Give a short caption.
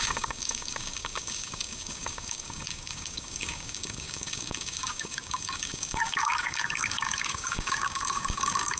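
Underwater sound heard through a diver's camera housing.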